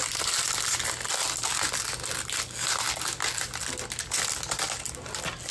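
Plastic packaging crinkling and crackling in irregular bursts as a rolled diamond painting canvas is unwrapped and handled.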